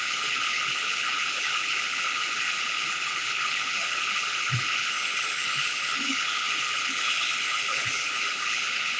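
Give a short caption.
Steady, quiet background hiss.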